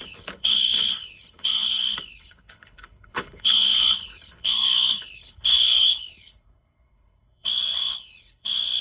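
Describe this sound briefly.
Fire alarm horns sounding in a temporal three pattern: three loud blasts, a pause.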